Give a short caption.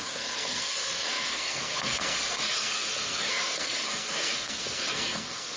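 Mutton pieces and sliced onions sizzling in hot oil in a pressure cooker pot.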